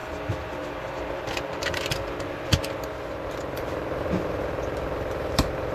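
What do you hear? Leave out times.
Scattered small clicks and taps as laptop parts and tools are handled on a workbench, over a steady low hum.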